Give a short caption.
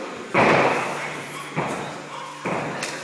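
A gymnast's feet and body hitting a spring floor during a floor routine.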